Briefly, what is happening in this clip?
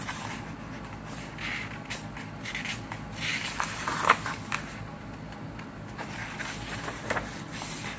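Paper pages of a hardcover coloring journal being turned by hand, rustling and flapping in scattered soft strokes.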